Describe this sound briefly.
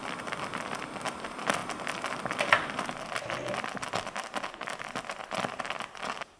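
Blueberry coulis boiling in a saucepan.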